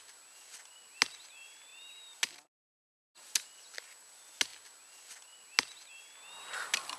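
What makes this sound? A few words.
digging tool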